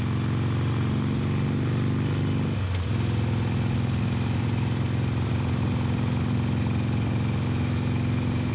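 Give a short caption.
2020 Harley-Davidson Forty-Eight's 1200 cc air-cooled V-twin breathing through Khrome Werks slip-on mufflers, running steadily at highway cruising speed.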